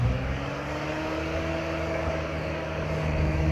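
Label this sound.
car engine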